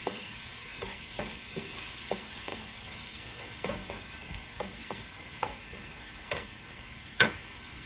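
Fresh tomato sauce frying gently in olive oil in a nonstick frying pan, a soft steady sizzle, while a wooden spatula stirs it, scraping and tapping against the pan at irregular intervals, with one louder knock near the end.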